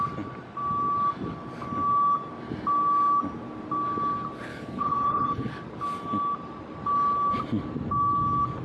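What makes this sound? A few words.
reversing alarm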